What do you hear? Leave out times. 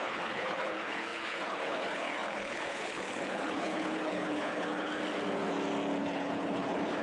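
A pack of street stock race cars racing on a short oval, their engines loud and continuous, swelling and falling in pitch in waves as the field comes past.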